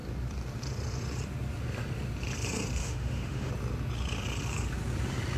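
Domestic tabby cat purring loudly and steadily, close up: a continuous low rumble with three short hissy sounds over it, ending abruptly just before the end.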